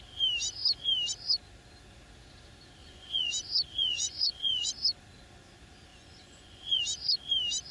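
A small songbird singing in three short phrases a few seconds apart. Each phrase repeats a two-note figure, a falling note followed by a higher one, three or four times.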